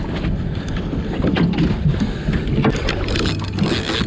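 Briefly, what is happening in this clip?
Spinning fishing reel being cranked, winding in line against a hooked fish, with scattered clicks and knocks.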